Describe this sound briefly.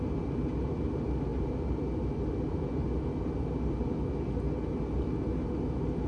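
Steady cabin noise inside an Airbus A321 airliner: engine and airflow noise, low and even, with a faint steady high whine above it.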